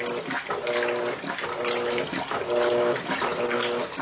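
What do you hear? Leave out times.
Electrolux Premium Care 13 kg (LWI13) washing machine agitating a wash load.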